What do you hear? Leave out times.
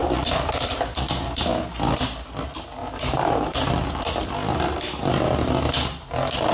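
Beyblade spinning tops whirring in a plastic stadium, with many irregular clicks and clacks as they strike each other and the walls.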